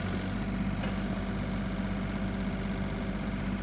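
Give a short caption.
John Deere 35D mini excavator's three-cylinder diesel engine idling steadily.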